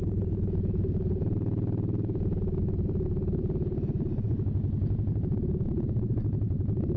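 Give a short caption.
Harley-Davidson Night Rod Special's liquid-cooled Revolution V-twin running through straight pipes while riding at road speed: a loud, steady exhaust drone with small shifts in pitch as the throttle changes, heard at its full, untoned-down volume.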